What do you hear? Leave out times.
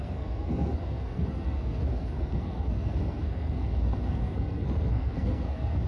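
JR East E231-series electric commuter train running at speed, heard from inside the front cab: a steady low rumble of wheels on rails.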